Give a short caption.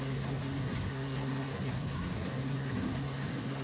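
Cummins NTA-855-G2 turbocharged inline-six diesel of a 300 kW generator set running at its constant governed 1800 rpm, a loud even drone with a strong steady low hum. The set is carrying a partial electrical load, with roughly 110 amps showing on each phase.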